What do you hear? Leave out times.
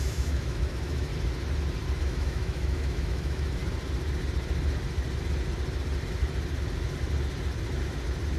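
Norfolk Southern freight train rolling past with a steady low rumble.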